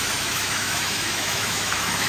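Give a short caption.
Hot spring water pouring steadily from a rock spout into an indoor stone bath: a constant splashing rush.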